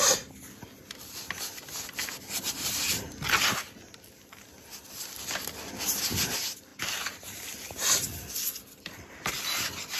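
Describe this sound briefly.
Bare hands squeezing, crumbling and rubbing powder-coated crumbly chunks.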